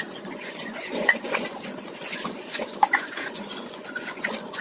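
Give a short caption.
Dishes being washed under a running kitchen tap: a steady rush of water with frequent clinks and knocks of metal pots and utensils against each other and the sink.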